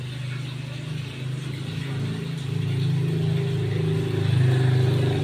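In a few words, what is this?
vehicle engine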